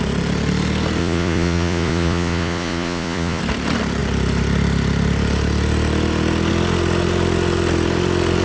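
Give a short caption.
Honda Monkey mini bike's small single-cylinder four-stroke engine running while ridden, its pitch rising and falling as the throttle is opened and eased off; it runs with freshly adjusted valves.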